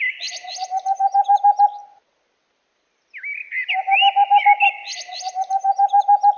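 Boreal owl (Tengmalm's owl) singing: rapid runs of low hoots, about eight a second. There are three runs, each one to two seconds long, with a pause of about a second and a half after the first. Higher chirping, gliding calls sound over and between the runs.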